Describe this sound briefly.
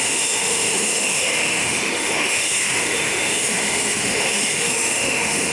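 Jet engines of a twin-engine widebody airliner running as it rolls along the runway for takeoff: a steady rushing noise with a strong hiss that swells slightly now and then.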